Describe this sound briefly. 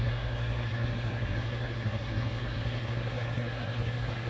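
Class 42 Warship diesel-hydraulic locomotive with its twin Maybach V12 engines under power, hauling a passenger train away from a station and approaching.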